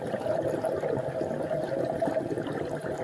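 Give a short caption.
Scuba diver breathing through a regulator underwater.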